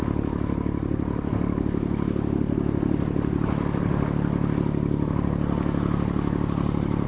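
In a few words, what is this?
engine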